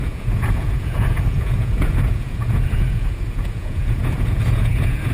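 Wind rumbling on the microphone: a steady low buffeting with a few faint taps.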